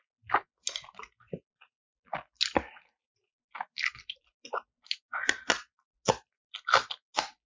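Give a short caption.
Close-up eating sounds of instant jjajang ramen.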